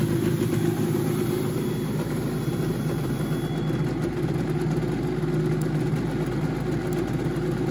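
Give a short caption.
Suzuki RG500 Gamma's square-four two-stroke engine idling steadily.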